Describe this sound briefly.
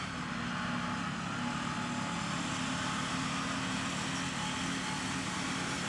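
Jeep Wrangler Rubicon engine revving hard under load on a dirt hill climb.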